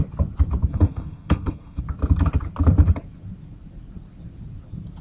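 Typing on a computer keyboard: a quick run of keystrokes for about three seconds, then stopping. A couple of faint clicks come near the end.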